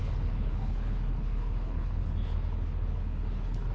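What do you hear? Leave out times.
Steady low rumble of city street traffic, even and unbroken.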